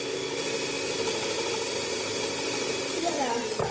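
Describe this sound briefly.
Electric hand mixer running at a steady speed, its beaters whisking the cupcake mixture in a bowl, with a constant motor whine.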